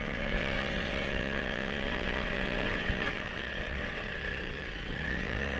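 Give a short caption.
Motorcycle engine running steadily at a nearly even pitch, with a few light knocks.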